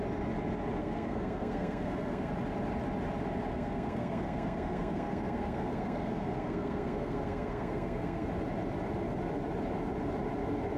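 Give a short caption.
Southern Shorthaul Railroad T class diesel locomotive passing close by, its engine running with a steady drone.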